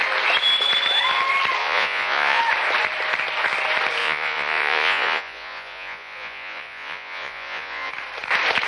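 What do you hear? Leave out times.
Audience and cast applauding, a dense steady clapping with a few whoops and shouts.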